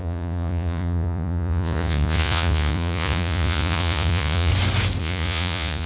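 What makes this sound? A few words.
chip bag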